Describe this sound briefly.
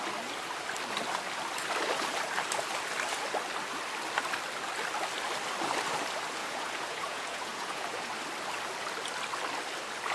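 Shallow creek water running steadily over a rocky bed.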